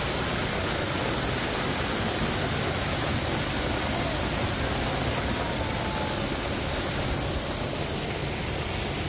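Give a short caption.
Cucumber Falls, a woodland waterfall, pouring onto rocks and a plunge pool, heard from right beside the falling water as a loud, steady rush.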